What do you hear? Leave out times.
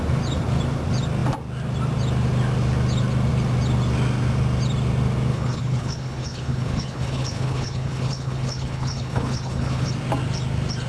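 A steady low hum.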